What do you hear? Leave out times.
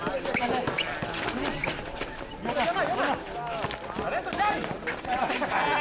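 Outdoor basketball play: a ball bouncing on a concrete court and players' feet running, with sharp knocks scattered throughout over a background of spectators' voices.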